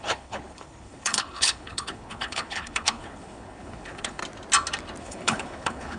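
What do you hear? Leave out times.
Irregular metallic clicks and clanks of a wrench, bolts and a replacement alternator being fitted into a Chevrolet S-10 Blazer's engine bay.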